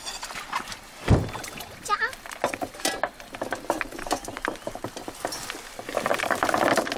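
Clams clattering onto the wooden deck of a boat as a plastic basket of them is tipped out, the clatter heaviest shortly before the end. A single heavy knock about a second in.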